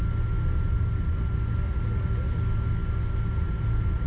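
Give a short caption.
Cabin noise of a Boeing 777-200ER taxiing: a steady low rumble from its Rolls-Royce Trent engines at idle and the airframe rolling, with a steady whine running through it.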